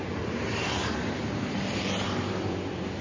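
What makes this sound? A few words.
engine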